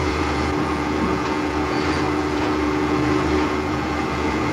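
Steady mechanical hum with an even hiss over it, a few low tones held unchanging.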